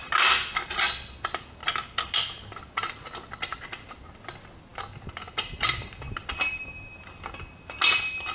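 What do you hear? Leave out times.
Irregular metallic clinks and clanks of steel bolts being worked into the holes of a steel frame's brackets, with the square tubing knocking as it shifts, separated by short quiet gaps.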